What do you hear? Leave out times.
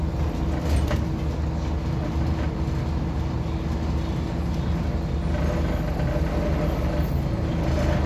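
Scania DC9-17 nine-litre diesel engine of a city bus running, heard from inside the passenger cabin.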